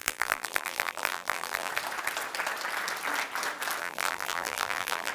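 Audience applauding: many people clapping, starting a moment in and keeping up steadily.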